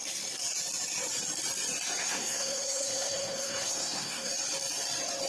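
Robot MIG welding arc on steel: a steady, uneven hiss, with a faint hum that comes and goes underneath.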